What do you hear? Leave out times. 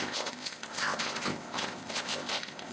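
Plastic anti-static bag around a graphics card crinkling and rustling as it is handled and lifted out of its foam packaging.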